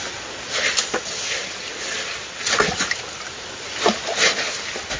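Irregular knocks and clicks of handling noise at an uneven pace, the sharpest about two and a half seconds in, over a faint steady background.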